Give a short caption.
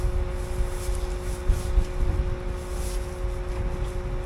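Air seeder closing-wheel pressure being adjusted by hand on the row units: a few light clicks of the adjusters. Under them run a constant low rumble of wind on the microphone and a steady two-note machine hum.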